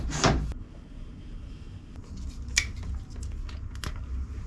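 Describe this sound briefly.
Hand wire strippers cutting and stripping marine wire ends: a handful of sharp snips and clicks amid soft handling of the wire.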